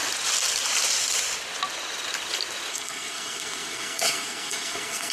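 Compound bow shot: one sharp, loud crack of the released string about four seconds in, with a few faint clicks around it.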